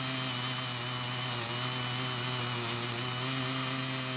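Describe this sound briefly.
CY50 mini power tiller's small petrol engine running steadily under load as its rotary tilling blades work the soil.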